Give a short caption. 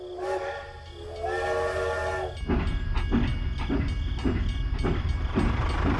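Steam-locomotive sound from a toy train: two whistle blasts.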